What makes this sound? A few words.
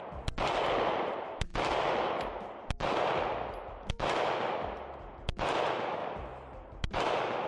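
pistol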